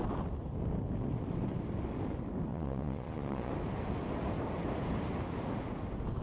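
Steady wind noise buffeting the camera microphone from the airflow of a paraglider in flight.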